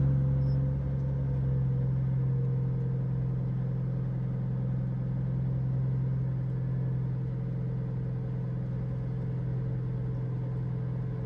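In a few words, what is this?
truck engine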